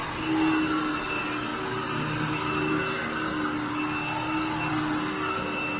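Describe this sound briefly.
Orange upright vacuum cleaner running steadily as it is pushed over carpet: an even motor hum with a high whine held over it.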